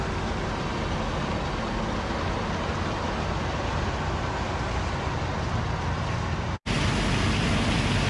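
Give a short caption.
Older John Deere combines harvesting, their engines and threshing machinery running steadily.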